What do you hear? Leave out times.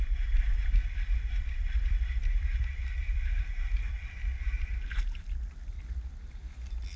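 Low wind rumble on the microphone over the steady whir of a fishing reel being cranked as a small fish is reeled in.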